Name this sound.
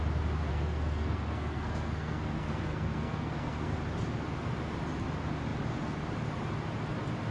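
forklift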